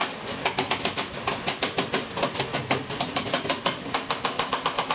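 Hammer striking a steel bar held against a Toyota Vigo pickup's roof pillar in quick, sharp metal-on-metal blows, about six a second, straightening crash damage while a chain puller holds the pillar under tension.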